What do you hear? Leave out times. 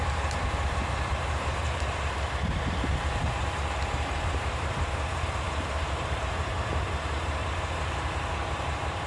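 Steady low rumble of a wheelchair being rolled backward over platform paving, with a KiHa 40 diesel railcar's engine idling in the background.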